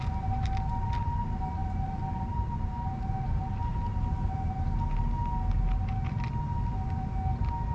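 Cats crunching dry kibble out of a plastic box, heard as scattered short clicks. Behind them a two-tone siren holds steady, alternating between two notes, over a low rumble.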